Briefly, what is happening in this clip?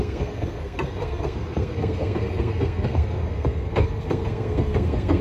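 Train of steel passenger coaches rolling past close by at speed, a steady rumble of wheels on rail with occasional sharp clicks at the rail joints.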